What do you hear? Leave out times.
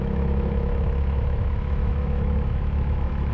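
Racing kart's engine heard onboard at race speed, running loudly and steadily, its pitch rising and falling as it accelerates and slows around the track.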